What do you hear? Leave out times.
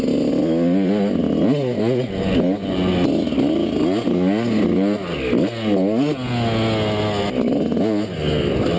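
Yamaha YZ125's single-cylinder two-stroke engine under hard riding, its pitch climbing and dropping again and again as the throttle is worked and gears are shifted.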